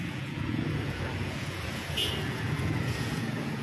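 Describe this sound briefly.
Street traffic noise.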